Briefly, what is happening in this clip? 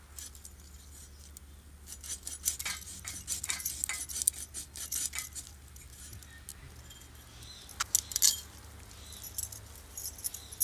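Scales being scraped off a Mrigal fish on an upright boti blade: bursts of quick, crisp, gritty scraping strokes, with a steady faint low hum underneath.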